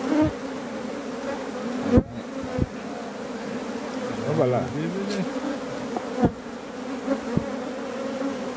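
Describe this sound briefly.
A colony of honeybees buzzing steadily over the open combs of a top-bar hive, with a few sharp knocks along the way.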